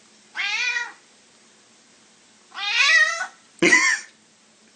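Domestic cat meowing three times: a short meow about a second in, a longer rising one about three seconds in, and a loudest, sharp one about four seconds in that begins with a knock. The meows sound clear, her normal voice coming back after the raspiness she has on waking from a nap.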